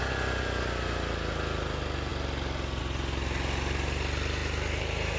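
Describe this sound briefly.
Lawn tractor's small petrol engine running steadily, its pitch wavering slightly.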